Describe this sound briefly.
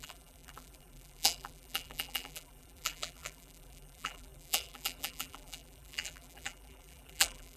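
Ratchet wrench clicking in short quick runs, mixed with scattered light metallic clicks and taps, as the small bolts of the cam sprocket bolt covers are run down.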